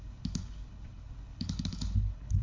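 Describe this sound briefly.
Typing on a computer keyboard: a few scattered keystrokes.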